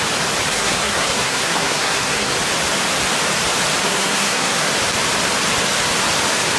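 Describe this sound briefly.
Steady rushing of a waterfall, water cascading down smooth rock slabs into pools.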